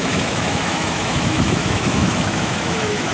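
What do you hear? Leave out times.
Water from a plaza fountain's jets splashing steadily down into its basin, an even rushing spatter.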